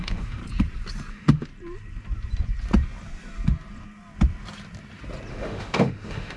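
Irregular knocks and clicks from phones being handled against the window frame of a safari vehicle, over a low rumble.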